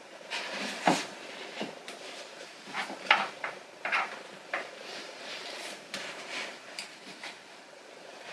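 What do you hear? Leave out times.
Books being moved about and pushed into place on a crowded bookshelf: a string of scrapes, rustles and knocks of books against each other and the shelf.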